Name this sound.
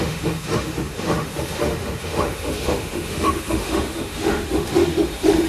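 steam locomotive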